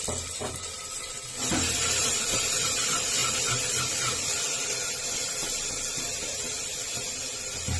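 Metal ladle stirring and scraping peas, potatoes and liquid in an aluminium pressure cooker, with a few soft knocks against the pot. A steady hiss runs underneath and grows louder about one and a half seconds in.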